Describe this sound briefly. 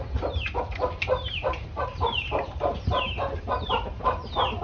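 Chickens clucking, with many short, high, falling chirps repeating rapidly throughout over a low steady rumble.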